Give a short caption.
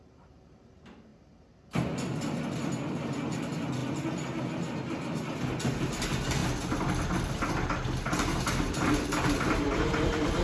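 International Harvester 1466's six-cylinder turbo-diesel making a cold start after sitting all winter: faint clicks.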